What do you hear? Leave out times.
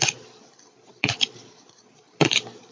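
Football trading cards being flicked through one by one by hand.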